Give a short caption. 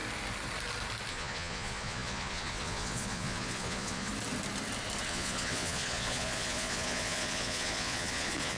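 H0-scale model train running on the layout's track.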